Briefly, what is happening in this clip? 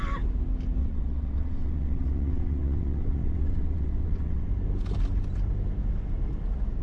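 Steady low drone of a car's engine and tyres heard from inside the cabin while driving.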